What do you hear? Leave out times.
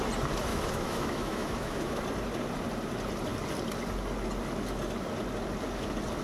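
Jeep Wrangler running in a shallow creek: steady engine noise mixed with a constant rush of water, with a few faint clicks.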